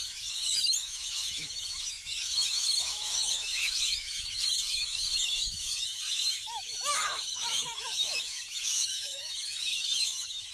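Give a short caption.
A large flock of rainbow lorikeets screeching and chattering without a break, a dense high-pitched racket of overlapping short calls.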